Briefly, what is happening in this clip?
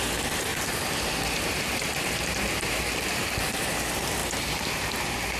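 Heavy thunderstorm downpour: rain pouring steadily, with scattered sharp ticks of individual drops striking nearby.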